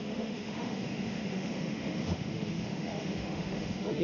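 Steady machine drone with a rushing, blower-like noise from a mechanical bull ride running, together with the air blower that keeps its inflatable landing mat filled.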